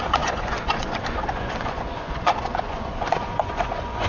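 Scattered light clicks and knocks of a blade and plastic wheel cover being handled during a blade change on a Makita GBP01 cordless band saw, the sharpest knocks a little past halfway.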